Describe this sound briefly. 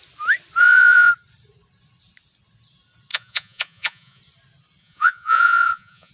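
Indian ringneck parakeets chattering and squawking in rapid burbling, whistled phrases.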